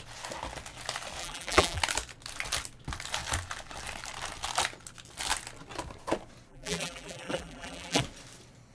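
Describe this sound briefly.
Packaging of a box of Bowman baseball cards being torn open and crumpled: an irregular run of crinkling and tearing.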